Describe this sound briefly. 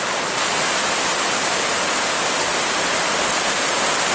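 Ryusei Falls (Shooting Star Falls), a tall waterfall plunging down a cliff, giving a steady, even rush of falling water.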